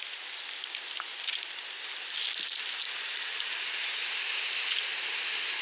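Steady rain falling, a high hiss with scattered ticking patters of drops, a small flurry of them about two and a half seconds in.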